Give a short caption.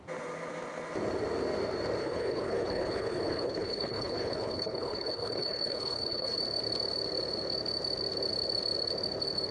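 Vertical milling machine running with an end mill cutting along a long bar.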